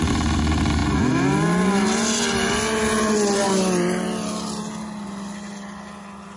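Racing snowmobile at full throttle down a snow drag strip: its engine note climbs in pitch about a second in and holds high as it passes close, then dies away as the sled speeds off down the track.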